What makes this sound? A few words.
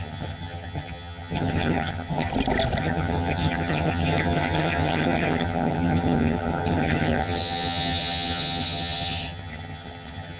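scuba regulator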